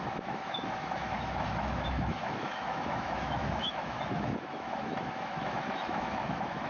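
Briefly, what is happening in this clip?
Shantui DH17C2 crawler bulldozer pushing sand, its diesel engine running and its steel track chains clattering in a steady, dense rattle.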